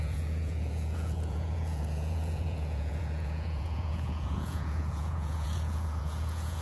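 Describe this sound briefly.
Massey Ferguson 241 tractor's diesel engine running steadily under harvest work.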